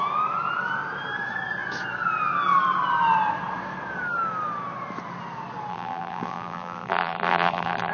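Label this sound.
siren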